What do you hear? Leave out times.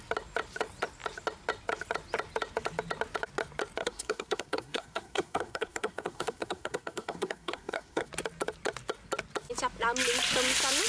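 Cleavers chopping rapidly on a wooden chopping block, cutting red onion and red chillies in quick, even strokes.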